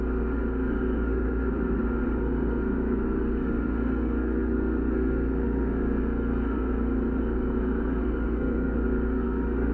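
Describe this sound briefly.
SCAG V-Ride stand-on mower's engine running at a steady speed, with its front-mounted Umount blower blowing leaves and debris off the curb.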